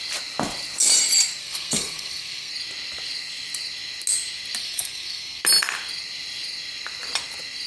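Water-pump pliers clinking and knocking against a freshly sand-cast aluminium carb scoop as the sprue is twisted and broken off: a handful of sharp metallic clicks, the loudest about a second in and again just before six seconds.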